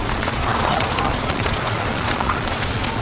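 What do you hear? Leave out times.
Beaten egg sizzling on a hot steel flat-top griddle while a gimbap roll is wrapped in the egg sheet. A steady low hum runs underneath, with a few scattered light clicks.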